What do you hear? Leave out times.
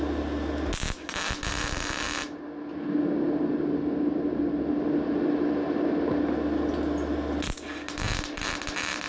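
Welding arc crackling as a patch is welded into a 1955 Fordson Major's sheet-steel nose cone.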